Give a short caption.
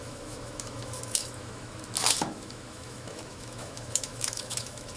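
Water splashing and dripping, with scattered clicks and knocks and a few short louder splashes, over a steady low hum.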